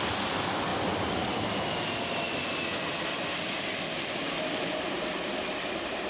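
Boeing 747-400's four Rolls-Royce RB211 turbofans on landing approach: a loud, steady jet rush with a faint whine drifting down in pitch, cutting in abruptly at the start.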